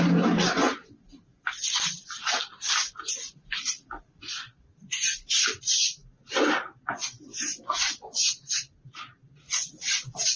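Hands pressing into and crumbling soft chunks of dry rangoli powder: a string of short, soft crunching scrapes, about two a second. The first one, right at the start, is longer and fuller.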